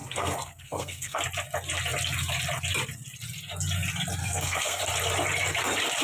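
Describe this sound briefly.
Chili fritters (mirchi bajji) deep-frying in hot oil in a small steel pan: a steady sizzle with scattered crackles.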